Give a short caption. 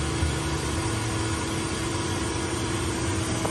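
Pet blow dryer running steadily with a constant motor whine and rushing air as it dries a wet puppy's coat.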